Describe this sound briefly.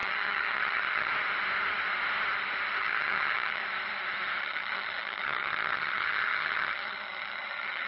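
Small multirotor drone's motors and propellers whining steadily, as picked up by its own onboard camera, easing off and picking up again a few times as the throttle changes.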